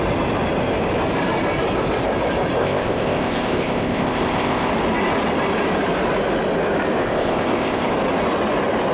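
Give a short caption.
A train rolling steadily past at close range.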